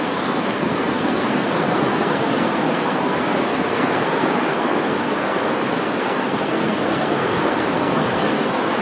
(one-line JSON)
{"title": "Boneyard Beach (Bulls Island), Lighthouse Rd, Awendaw, SC, USA - Boneyard Beach (Bull Island)", "date": "2018-09-21 13:30:00", "description": "Recording of Boneyard Beach on Bull Island near Charleston, SC. I used a pair of omni Uši Pro microphones running through a Zoom H5.", "latitude": "32.91", "longitude": "-79.58", "altitude": "2", "timezone": "America/New_York"}